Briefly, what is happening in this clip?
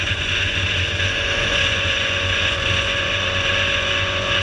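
Motorcycle cruising at highway speed: a steady engine note under heavy wind rush on the microphone.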